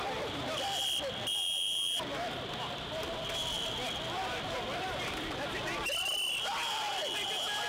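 A referee-style whistle blown in two long blasts, about half a second in and again near the end, with a short fainter toot between them. Voices shout and call throughout.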